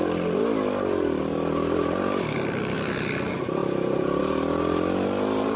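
Yamaha WR250R's single-cylinder four-stroke engine running under way, its pitch rising and dropping several times as the throttle is opened and closed.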